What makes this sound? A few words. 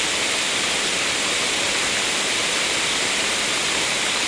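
rain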